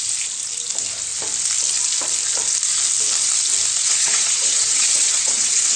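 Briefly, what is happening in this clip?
Sliced onions, green chillies and dal frying in hot oil in a non-stick pan, a steady sizzle, with scattered short clicks and scrapes from a wooden spatula stirring them.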